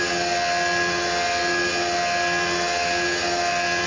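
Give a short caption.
Tormach PCNC 1100 CNC mill's spindle whining steadily while a small end mill cuts the heads of knife pivots under flood coolant.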